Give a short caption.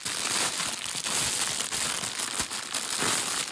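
Crinkling of a plastic bag holding small packets of diamond-painting drills as it is handled, in irregular rustles.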